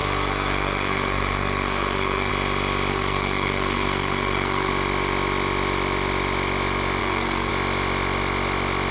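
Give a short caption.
ShockFlo cordless tire inflator's small electric piston compressor running steadily under load, pumping up a bicycle tire as the pressure climbs toward its 50 psi set point.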